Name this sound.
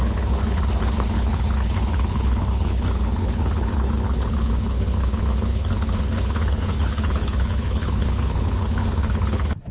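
boat engine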